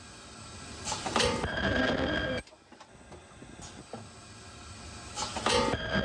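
Automatic monodose plastic strip filler and sealer running at its tail-end punching station. It goes through two working cycles a few seconds apart, each a loud stretch of mechanical noise lasting about a second and a half that stops sharply, with quieter running between.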